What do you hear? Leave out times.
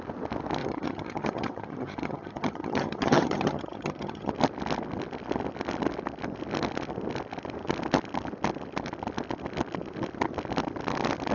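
Riding noise picked up by a bicycle-mounted camera: wind on the microphone and car traffic passing alongside, with frequent small clicks and rattles throughout.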